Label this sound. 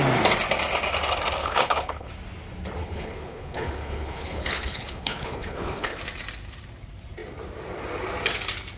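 toy trucks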